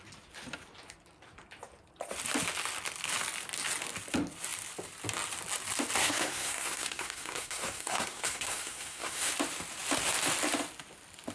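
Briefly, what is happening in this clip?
Bubble wrap being pulled at and cut open with scissors, crinkling and crackling in irregular bursts.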